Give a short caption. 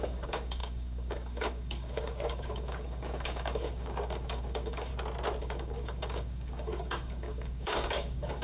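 Irregular small plastic clicks and taps of hands handling a PlayStation 3 Phat's power supply and working its wire connector plugs loose.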